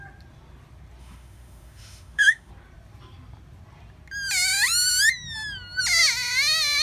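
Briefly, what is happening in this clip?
Baby squealing with delight: a short squeak.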